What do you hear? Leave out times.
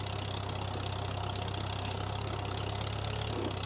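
Farmall 300 tractor engine running steadily as the tractor moves forward slowly.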